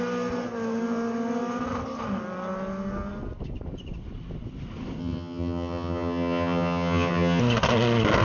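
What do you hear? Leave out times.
Rally cars passing at speed one after another, each engine revving hard and stepping up and down in pitch through gear changes. The passes are separate, some ending abruptly.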